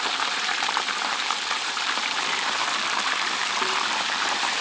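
Tofu deep-frying in hot oil: a steady, loud sizzle with fine crackling.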